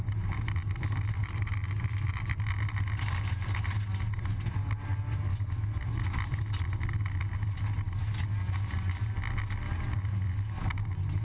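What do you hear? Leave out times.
Rally car engine heard from inside the cabin on a dirt stage, pulling hard with its pitch rising and falling over and over, over a constant rush of tyre and road noise.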